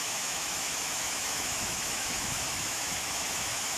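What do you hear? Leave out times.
Heavy monsoon rain pouring down steadily in a constant hiss of water on roads and roofs.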